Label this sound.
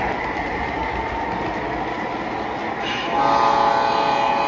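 model train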